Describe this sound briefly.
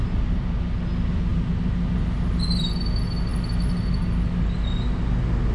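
Car driving at highway speed: a steady low rumble of road and engine noise.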